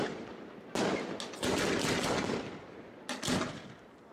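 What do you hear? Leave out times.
Fireworks display.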